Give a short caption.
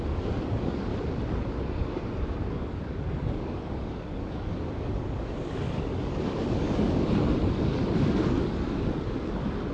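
Ocean surf washing and breaking over the rocks of a jetty, with wind buffeting the microphone.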